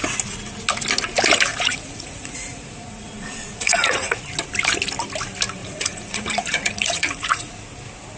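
Water splashing and dripping in a steel pot as potatoes are washed by hand, in irregular bursts that die down near the end.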